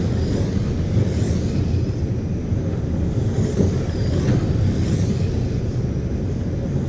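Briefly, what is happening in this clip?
Radio-controlled Slash race trucks lapping an oval.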